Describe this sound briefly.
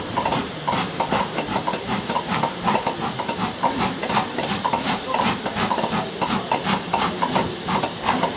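Steam locomotive working hard under load, its chimney giving a fast, even run of sharp exhaust beats over a steady hiss of steam.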